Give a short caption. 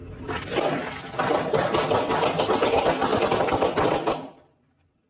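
Car tyre rolling over a row of sealed snack-chip bags: dense crackling and crunching of plastic packets and chips.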